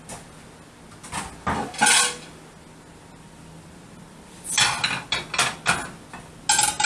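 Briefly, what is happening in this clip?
Dinner plates clattering as they are taken out and set down on a gas stove's metal grate and on each other.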